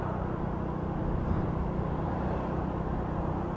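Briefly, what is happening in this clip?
Honda Wave 125's single-cylinder four-stroke engine running as the motorbike rides through town traffic, with wind and road noise.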